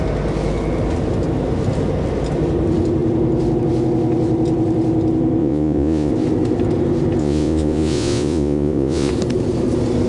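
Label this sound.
truck engine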